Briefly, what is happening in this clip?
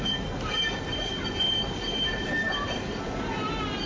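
Tram running on its rails, heard from inside the car: a steady low rumble.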